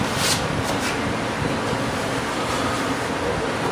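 Steady hum of a running fan, with a brief faint scrape about half a second in.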